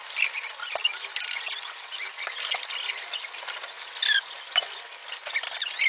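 Aluminum door-frame profiles and small fittings being handled and fitted together by hand: irregular light clicks and taps with a few short squeaks as metal rubs on metal. The sound cuts off abruptly just before the end.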